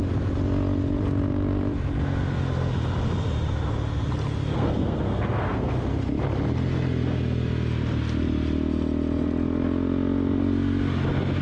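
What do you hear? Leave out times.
Motorcycle engine running at steady riding speed, its note shifting a few times with throttle or gear changes, over steady wind noise on the microphone.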